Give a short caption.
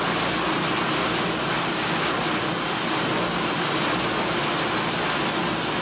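A boat's engine running with a steady drone, under the rush of wind and water.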